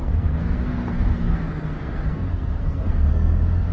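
A vehicle engine running nearby over a low, continuous rumble. Its steady hum holds for about two seconds, then fades.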